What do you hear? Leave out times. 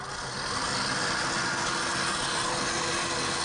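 Stand mixer running on high speed, its wire whisk beating egg whites and sugar into meringue.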